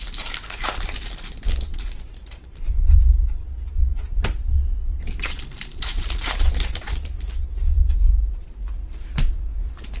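Foil trading-card pack wrappers crinkling and tearing as packs are handled and ripped open, in three bursts, with a couple of sharp clicks and dull low knocks of hands against the desk.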